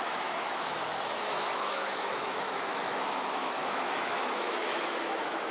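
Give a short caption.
Steady roar of city traffic mixed with the running of an elevated MRT train, with faint sliding tones in places.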